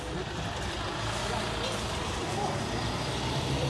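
A small route bus's engine pulling away at low speed. Its low note climbs a little in pitch and grows louder near the end as the bus accelerates away.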